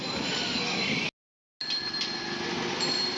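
Busy street noise among cycle rickshaws: a steady rumble and rattle of traffic and wheels, with a faint thin squeal over it. The sound drops to dead silence for about half a second near the middle, then resumes.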